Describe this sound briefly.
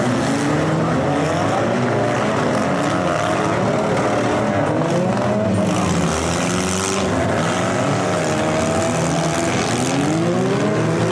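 Several demolition-derby compact cars' engines revving at once, their pitches rising and falling over one another as the cars accelerate, back up and ram.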